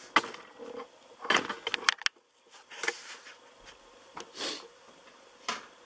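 Handling noise as a camera is picked up and moved: scattered sharp knocks and clicks mixed with short rustling swishes, spread irregularly, with a brief lull about two and a half seconds in.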